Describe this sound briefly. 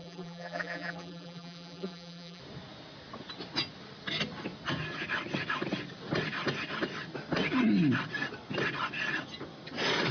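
Hand valve seat cutting on a Comet engine cylinder head: steel seat cutters and a pilot bar clink and scrape against the head.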